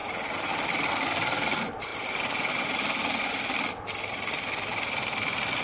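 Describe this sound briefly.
A lathe turning tool cutting into a large spinning wood blank: a loud, continuous rasping of shavings being peeled off, broken by brief gaps as the tool lifts.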